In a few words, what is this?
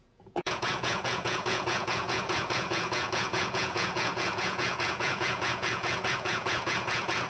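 food processor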